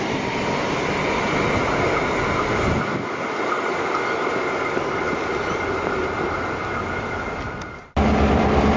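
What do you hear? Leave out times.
Diesel-hauled trains passing: a train rumbling away.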